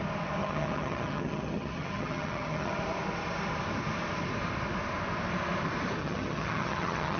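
Airbus A320's CFM56 turbofan engines running at taxi power as the jet rolls past, a steady engine noise with a faint whine over it.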